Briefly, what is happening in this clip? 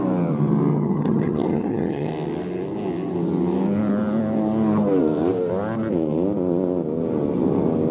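Several modified underbone (bebek) racing motorcycles revving hard, their engine notes rising and falling and overlapping as they accelerate and shift through the gears.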